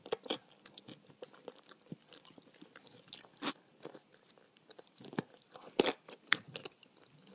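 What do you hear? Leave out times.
Close-miked eating of a crunchy white dairy food from a plastic tub.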